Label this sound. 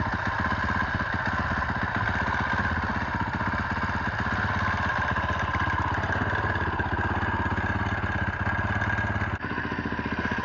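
dirt bike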